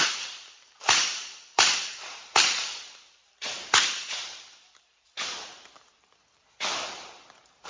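A string of revolver shots, about eight in all, spaced roughly a second apart, each sharp crack trailing off in a long echo.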